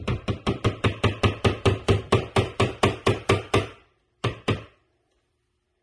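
Quick, even knocks, about four a second, of a resin bottle being tapped against the rim of a bucket to empty it, stopping about four seconds in, then two more knocks.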